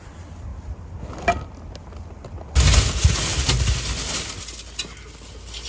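A large plastic bag crinkling and rustling as it is handled and lifted out of a car boot. The rustle starts suddenly about two and a half seconds in, is loudest for about a second and then fades, with a single knock before it.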